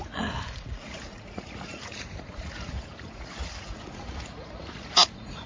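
Choppy sea water slapping and splashing against an inflatable kayak, with wind buffeting the microphone in a low rumble. A sharp knock about four and a half seconds in is the loudest sound, and a smaller one follows near the end.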